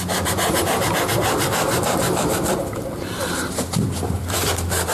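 A knife sawing and carving through a black knee-roll block in rapid short scraping strokes, with a brief pause near the middle. There is a light knock about four seconds in.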